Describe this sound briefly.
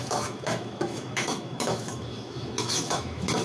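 Metal spatula scraping and clinking against a stainless steel kadai while stirring a thick onion and tomato masala, a quick irregular run of scrapes and knocks with a couple of short pauses.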